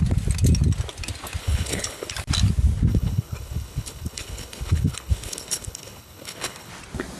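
Irregular low thumps and scuffs, with faint clicks, from climbing rope and carabiners being handled close to the microphone, dying away about five and a half seconds in.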